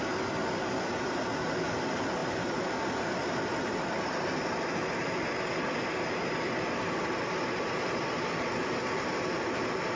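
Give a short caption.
Jet aircraft in flight, heard from inside the aircraft.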